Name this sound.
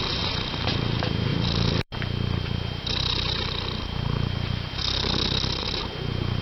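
cat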